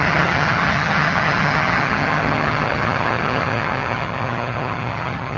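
Small river boat under way: a steady low engine hum with water rushing along the hull and wind on the microphone. The hum drops in pitch near the end and the whole sound eases off as the boat slows.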